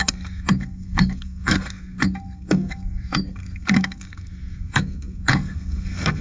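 Short-handled pick striking and chipping into rock, about a dozen sharp metal-on-rock blows at roughly two a second, a few with a brief ring, and a short pause about four seconds in.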